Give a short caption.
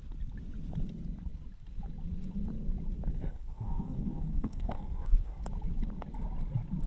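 Muffled underwater noise picked up by a submerged camera.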